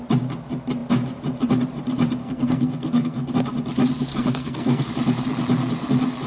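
Locomotive engine running steadily, with a rapid irregular clatter of clicks over it.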